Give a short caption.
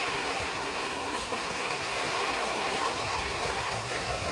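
Horizontal band sawmill running and cutting lengthwise through a large log: a steady machine hum with the rasp of the band blade in the wood.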